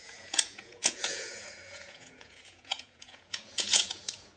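Small cardboard box of a disposable vape being opened by hand: sharp clicks and taps of the flaps, a rasping slide of the foil-wrapped device out of the box starting about a second in, then a quick run of small clicks and crinkles near the end.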